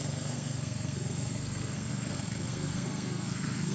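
A small engine running steadily, with a low, even hum and a thin, steady high whine above it.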